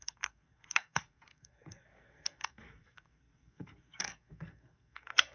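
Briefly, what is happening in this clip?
LEGO plastic bricks being handled and pressed together: a string of small, irregular clicks and snaps.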